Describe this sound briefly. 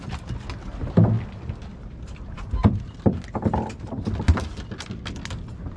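Freshly caught black rockfish flopping and slapping on a boat's aluminium deck: many irregular knocks and thumps over a low steady rumble.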